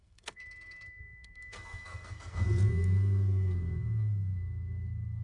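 Car engine being started: the starter cranks and the engine catches about two and a half seconds in, flares briefly, then settles to a steady idle. A click and a steady high-pitched tone come just before the cranking, and the tone carries on through it.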